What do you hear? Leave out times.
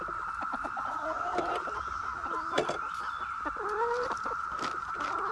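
Hens clucking in short, bending calls as they feed, with scattered short taps of pecking. Behind them a Brood X periodical cicada chorus drones steadily on one high pitch.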